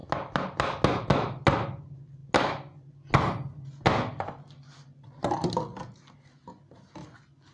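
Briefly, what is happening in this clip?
Handling noise on a kitchen counter: a run of light taps and knocks.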